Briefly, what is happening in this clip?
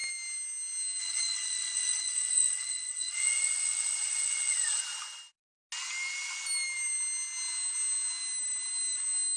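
Router in a router table running at speed with a high-pitched whine, its pitch sagging slightly mid-run as the bit cuts the wood.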